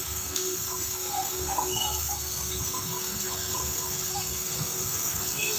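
Thick chicken curry gravy simmering in a kadai, with faint scattered bubbling pops during the first few seconds over a steady hiss and a faint steady hum.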